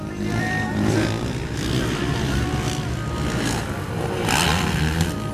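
Two racing ATV quads' engines revving up and easing off as the riders work the throttle, the pitch rising and falling.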